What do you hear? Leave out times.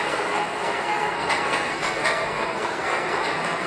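New York City subway train moving past the platform at close range: a steady rumble of wheels on rail with scattered clicks.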